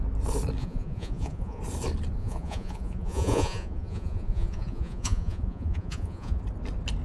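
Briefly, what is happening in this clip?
Close-up chewing of pork spare ribs braised in coconut water, with several sharp crunches or clicks scattered through.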